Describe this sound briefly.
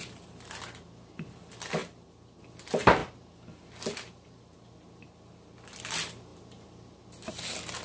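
A wooden rolling pin rolling out pie crust dough on a sheet of paper: the paper crinkles and rustles, with scattered light knocks and clicks.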